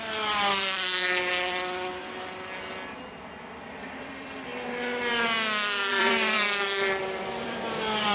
Unnamed Road, Derby, UK - British Motorcycle Grand Prix 2004 ... 125 Qualifying ...
British Motorcycle Grand Prix 2004 ... 125 Qualifying ... one point stereo mic to minidisk ... date correct ... time optional ...
23 July